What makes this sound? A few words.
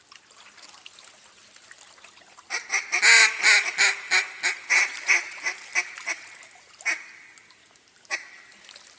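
duck call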